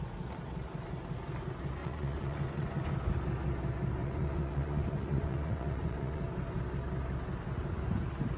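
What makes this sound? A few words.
diesel engine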